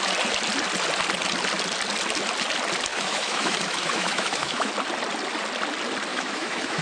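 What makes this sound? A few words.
creek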